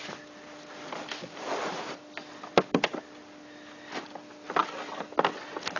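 Scattered handling noises: rustling, light knocks and two sharp clicks about three seconds in. Under them runs a steady low hum. The reciprocating saw is not yet running.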